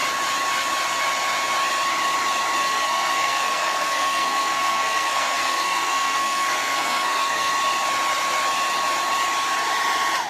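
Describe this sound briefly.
Handheld hair dryer running steadily.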